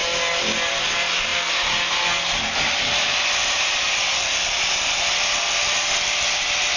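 Angle grinder with a sanding disc running steadily and grinding a plywood frame's corner round: a constant motor whine under a dense rasping hiss of abrasive on wood.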